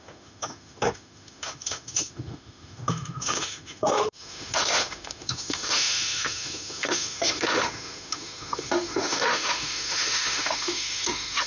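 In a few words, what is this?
ladle and pot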